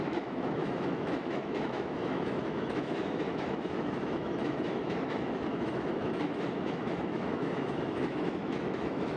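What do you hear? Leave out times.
R160A subway train running past along the station platform: a loud, steady rumble of wheels on rail with rapid clacking over the rail joints.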